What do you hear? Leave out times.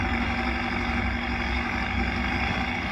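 Formula Vee's air-cooled Volkswagen flat-four engine running at low revs near idle as the car crawls along, loud and close to the onboard microphone.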